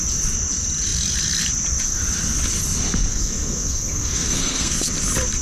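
Steady high-pitched chorus of insects, crickets or similar, shrilling without a break, with a few faint clicks over it.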